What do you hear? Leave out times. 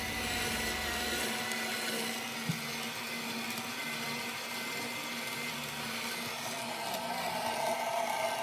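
Amzchef slow juicer running steadily, its auger grinding and crushing whole apples.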